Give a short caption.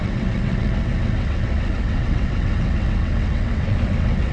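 Ford Fiesta 1.4 TDCi four-cylinder diesel engine starting and settling into a steady idle at about 900 rpm.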